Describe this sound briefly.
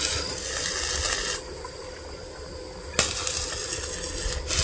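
Stick (arc) welding on steel box-section tubing.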